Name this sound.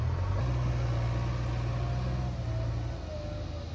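backhoe loader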